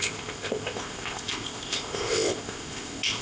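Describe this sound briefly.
Close-up mouth sounds of a person eating ramen and sashimi: wet chewing and lip smacks with many short sharp clicks, and some sipping from a spoon.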